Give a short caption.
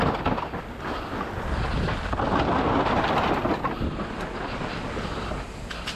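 Mountain bike tyres rolling over a footbridge of loose bamboo slats, a loud rattling clatter over a low rumble, strongest in two stretches before easing as the bike returns to the dirt trail.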